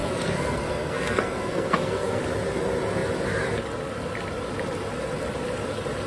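A huge pot of chicken masala gravy cooking over a gas burner: a steady roar with bubbling and sizzling.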